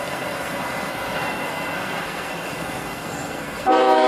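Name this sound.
train horn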